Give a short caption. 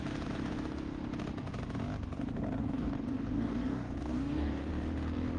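Enduro motorcycle engine running hard off-road, the revs rising and falling again and again.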